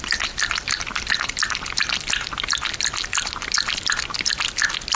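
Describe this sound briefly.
A maltipoo lapping water from a ceramic bowl.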